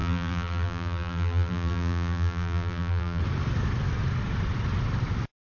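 Motorcycle engine running low and slow in dense traffic, a steady low rumble mixed with the engines of the motorbikes and cars around it. The sound cuts out for a moment near the end.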